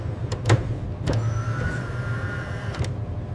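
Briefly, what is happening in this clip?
Factory machinery running: a steady low hum with several sharp knocks scattered through it and short electric-motor whines, like a powered assembly tool or actuator starting and stopping.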